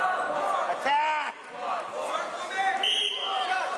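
Spectators at a high school wrestling match shouting and yelling over one another, with one loud yell about a second in. Just after three seconds a short, steady high-pitched tone sounds.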